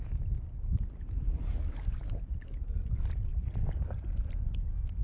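Water sloshing and splashing right at the microphone as a swimmer in a drysuit moves at the surface, over a steady low rumbling buffet, with scattered short splashes throughout.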